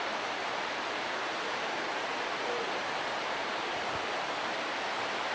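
A steady, loud hiss that does not change or break.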